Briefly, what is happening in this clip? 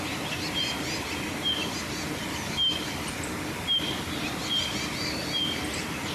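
Male Eurasian bullfinch singing.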